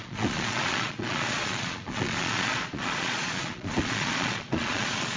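Heavy surface plate faced with 36-grit sandpaper being dragged back and forth by hand across a hydroplane's bottom: coarse, rasping sanding strokes a little under a second each, with a brief break at every change of direction. It is the rough first pass that knocks down the high spots to flatten the hull bottom.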